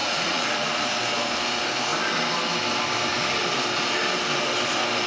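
Steady hum and hiss of the pail-filling line's machinery running, with a few faint held tones and no sudden knocks.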